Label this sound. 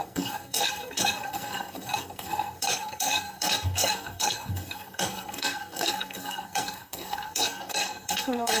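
spatula stirring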